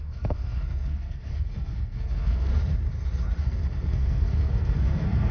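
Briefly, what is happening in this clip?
A stone-cold 1966 Ford F100 engine started and running on its manual choke.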